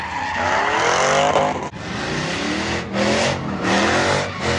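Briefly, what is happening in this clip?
Truck engines revving, their pitch rising and falling several times.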